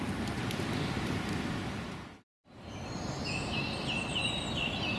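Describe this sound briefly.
Wood campfire crackling with a few sharp pops. After a brief dropout to silence, several small birds chirp and sing repeatedly over a steady background hiss.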